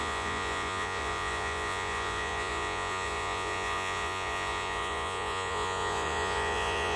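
Coin-counting machine's motor and sorting mechanism running steadily in its counting cycle, a continuous whir with steady tones and no separate clicks. The total on its display holds at the same amount, so it is running with no coins left to count.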